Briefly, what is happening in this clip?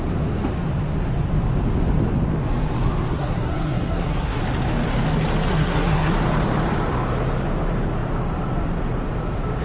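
City traffic on a busy avenue: motor vehicles passing.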